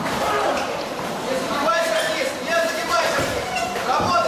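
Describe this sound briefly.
Padded practice swords striking round shields and padded armour.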